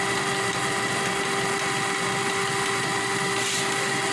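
Canon PIXMA G1220 EcoTank inkjet printer's mechanism running with a steady whir and hum, while it tries to feed paper.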